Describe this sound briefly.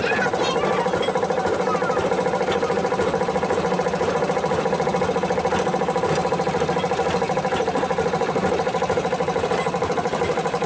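A rail vehicle's engine running steadily at an even speed.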